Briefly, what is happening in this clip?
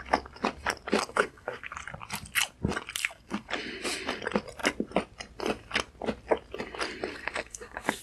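Close-miked mouth sounds of a mouthful of sushi and fish roe being chewed: a continuous run of irregular wet clicks, smacks and crunchy pops.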